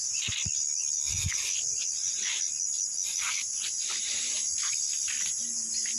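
Insects chirring steadily in the roadside vegetation, a high, rapidly pulsing buzz, with a few soft knocks about a half and one and a half seconds in.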